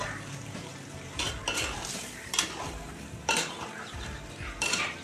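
Spatula stirring chicken in an earthenware pot, with several sharp scrapes and clinks against the pot over the sizzle of the cooking gravy.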